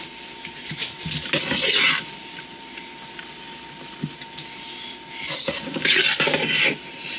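A spatula scraping and tossing salad in a large stainless steel mixing bowl. Two louder spells of scraping and clattering come about a second in and again about five seconds in, with quieter stirring between.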